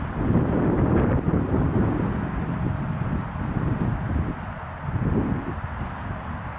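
Low, uneven rumble of wind buffeting the microphone, swelling about half a second in and again near the end.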